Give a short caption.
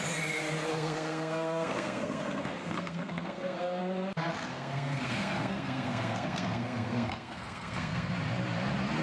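Rally cars, among them a Volkswagen Polo, a Ford Fiesta and a Peugeot 207, passing one after another through a tight bend under hard driving. Each engine revs up and down sharply through braking, downshifts and acceleration, and the sound cuts abruptly from one car to the next several times.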